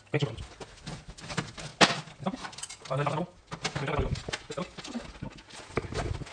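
Handling noise from a microphone and its stand being positioned: a string of sharp clicks and knocks with a couple of deep low thumps, plus a few brief vocal sounds.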